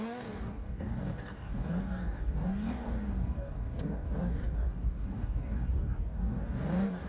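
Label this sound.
race car engine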